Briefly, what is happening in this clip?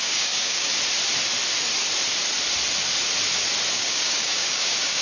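Waterfall plunging into a pool: a steady, even rush of falling water.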